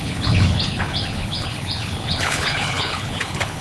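A bird calling a quick run of about eight short, high notes, roughly two a second, over steady outdoor background noise with a faint, steady high whine.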